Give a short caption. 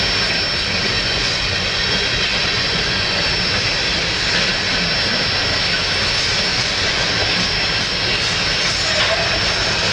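Freight train of covered hopper cars rolling past at close range: a steady rumble of steel wheels on rail.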